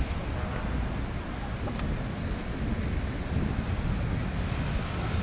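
Wind buffeting the microphone in rumbling gusts, over the steady rush of road traffic.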